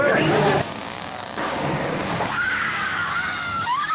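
Horror-film soundtrack: a steady noisy rumble under a woman's long, high scream that falls slightly in pitch, as she escapes in the back of a pickup truck.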